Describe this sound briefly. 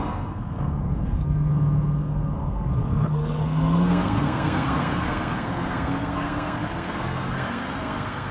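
A car's engine pulling hard through two accelerations, each bringing a swelling rush of road and wind noise that fades again. The first surge is the louder and longer.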